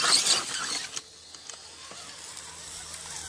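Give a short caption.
RC rock crawler's brushless motor and drivetrain whining as it crawls over creek-bed rocks, coming and going with the throttle, with scraping and rustling as it pushes through rock and dry grass.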